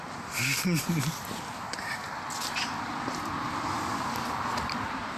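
A brief vocal sound from a person about half a second in, then steady outdoor background noise.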